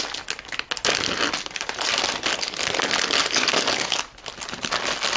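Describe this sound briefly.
Packaging crinkling and rustling as it is handled and opened.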